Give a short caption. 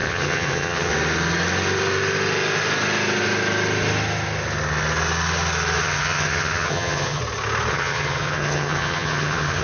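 Land Rover Discovery engines running as the 4x4s crawl over rough, muddy ground.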